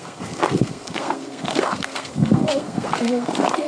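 Footsteps crunching on a gravel and dirt path, irregular steps throughout, with a voice heard faintly in the second half.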